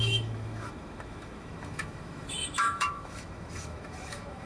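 Metal spatula scraping and tapping on a large flat griddle (tawa), with a few sharp ringing metallic clinks, the loudest around the middle.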